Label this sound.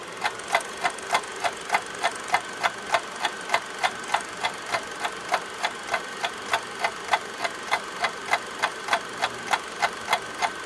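ticking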